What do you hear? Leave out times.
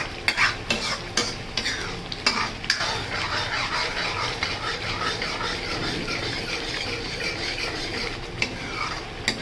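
Thick masala paste sizzling and bubbling in a steel kadhai as it cooks down, with a metal ladle stirring and scraping against the pan in irregular clicks and scrapes.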